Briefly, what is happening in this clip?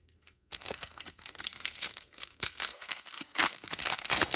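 Trading-card pack wrapper crinkling and being torn open by hand.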